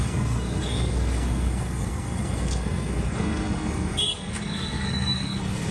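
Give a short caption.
Busy road traffic with engines running and vehicle horns honking.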